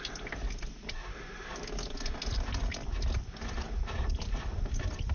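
Engine oil thinned with diesel trickling and dripping out of a big-block engine's oil pan at the loosened drain plug. It gets louder from about one and a half seconds in.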